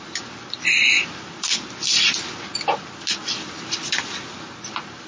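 Wooden popsicle sticks being bent and woven together by hand under tension into a stick bomb: scattered small clicks and taps of wood on wood, with a brief squeak about a second in.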